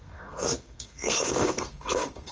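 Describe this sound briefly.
Close-miked eating.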